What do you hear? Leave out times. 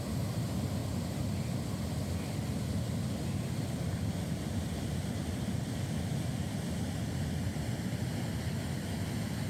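Floodwater pouring over a dam weir: a steady rushing noise, heaviest in the low range.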